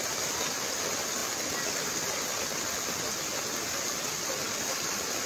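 Muddy floodwater rushing in a fast torrent through a village, a steady, unbroken rush of water noise.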